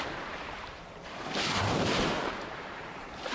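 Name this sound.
waves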